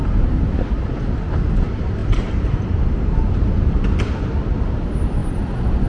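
City street traffic: a steady low rumble of road vehicles, with two brief hisses about one and a half and three and a half seconds in.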